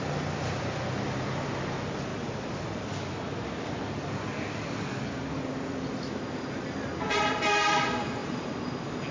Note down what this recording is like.
traffic, busses, trucks, motorbikes, horse carts